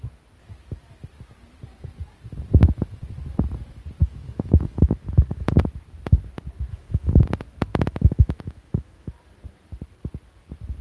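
Irregular low thumps and knocks, scattered unevenly and thickest through the middle, with a few sharper clicks among them.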